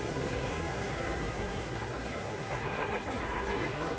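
Steady road traffic noise from a nearby street, with a vehicle horn sounding one steady held note for over a second near the end.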